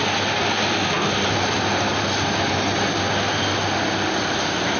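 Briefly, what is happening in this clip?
Steady mechanical rumble of sugar-mill cane-handling machinery and a loaded sugarcane truck's diesel engine as the truck pulls onto the unloading platform.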